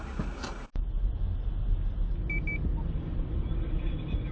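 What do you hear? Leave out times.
Steady engine and tyre noise of a car driving on a snowy road, heard from inside the cabin through a dashcam microphone.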